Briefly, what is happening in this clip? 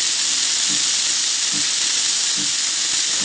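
A few clacks of the espresso machine's steam dial and a faint hum.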